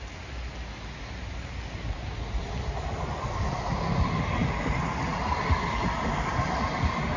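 Electric tram passing close by, its motor whine rising and the sound swelling over the second half, with low thuds from the wheels on the track. Wind noise on the microphone throughout.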